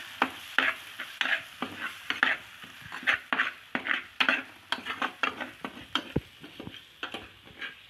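Metal spoon stirring and scraping tomatoes and onion masala around a black cooking pot in quick repeated strokes, about two or three a second, over the light sizzle of the frying food.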